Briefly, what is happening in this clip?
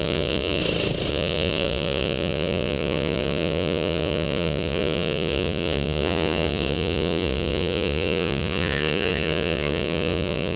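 A 6.5 hp rental kart's small single-cylinder engine running under race throttle, heard from on board, its pitch rising and falling over and over as the driver accelerates out of corners and lifts into them.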